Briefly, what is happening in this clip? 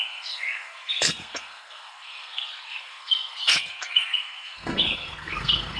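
Small birds chirping over and over.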